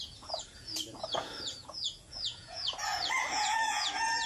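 A gamefowl rooster crowing, one long call starting about three seconds in, over a run of quick, high, falling chirps.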